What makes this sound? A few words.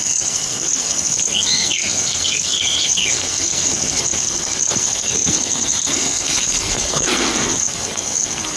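cricket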